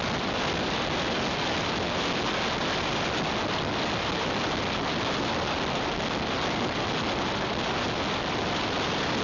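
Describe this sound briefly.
Loud, steady wind buffeting on the microphone of a moving motorcycle, with the Yamaha SR 500's single-cylinder four-stroke engine running underneath at a steady cruise.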